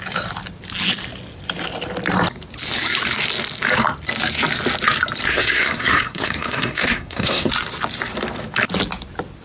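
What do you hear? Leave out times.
Blue slime packed with white foam beads (floam) squeezed and kneaded by hand.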